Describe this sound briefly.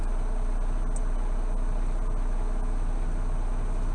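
Semi truck's diesel engine idling steadily, heard from inside the cab.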